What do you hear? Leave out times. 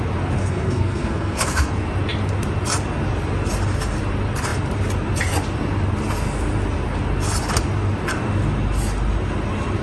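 A steady low mechanical hum and rumble, with a few light clicks scattered through it.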